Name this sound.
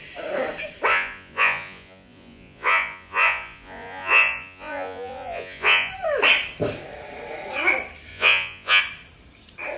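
dog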